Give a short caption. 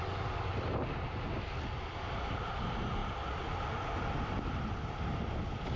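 Wind rushing over the microphone of a camera on a road bike descending at speed, mixed with the steady roll of the tyres on tarmac. It grows louder as the bike speeds up.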